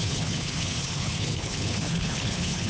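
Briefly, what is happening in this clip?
Minced meat sizzling steadily in a kadai over a high gas flame as it is stirred with a spatula: the water the mince has released is being fried off.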